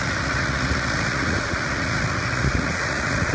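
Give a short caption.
An engine running steadily at idle, a low droning hum.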